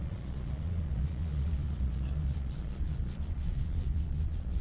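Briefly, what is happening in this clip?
Cloth rag rubbing and wiping oil off a motorcycle's engine casing, over a steady low rumble.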